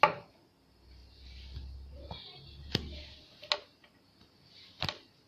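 Small scissors snipping along the edge of a freshly sewn zipper: about five sharp, irregular clicks.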